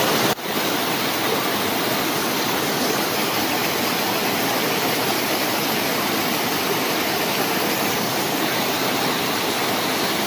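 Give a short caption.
Small waterfall pouring into a rocky pool: a steady rush of falling water.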